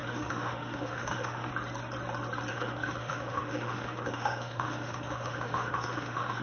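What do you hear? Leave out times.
Small tabletop faux-rock cascade fountain: water trickling and splashing steadily down its tiers into the basin, with a steady low hum underneath.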